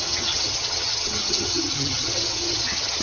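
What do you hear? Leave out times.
Masala-stuffed bitter gourds frying in hot oil in a kadhai: a steady sizzling hiss over a low hum.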